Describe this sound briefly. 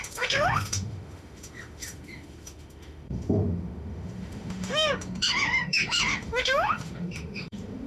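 Rose-ringed parakeets giving squeaky calls that rise and fall in pitch.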